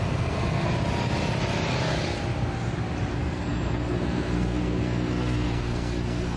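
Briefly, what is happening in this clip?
Escort motorcycles' engines running steadily at low speed as they ride past.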